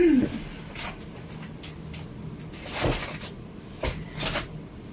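A short hum at the start, then quiet handling noises of objects being moved: a click about a second in, a louder knock or rustle around three seconds in, and a softer rustle a second later.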